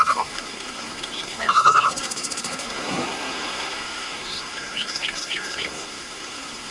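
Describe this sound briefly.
A mix of wild bird calls: short quavering calls, quick high whistled notes, sweeping chirps and a fast buzzy trill, scattered through over a steady soft hiss.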